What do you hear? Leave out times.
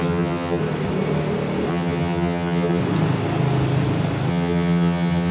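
Steady machinery hum in a metal workshop.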